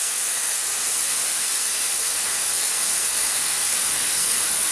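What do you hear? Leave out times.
Harbor Freight Titanium 65 amp plasma cutter, turned all the way up to 65 amps, cutting through a steel hammer head just over an inch thick.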